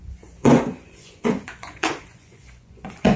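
A clear bowl of slime set down on a table with a sharp knock, followed by a few lighter knocks and a second firm knock near the end as items on the table are handled.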